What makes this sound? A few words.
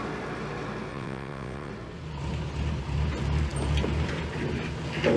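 truck engine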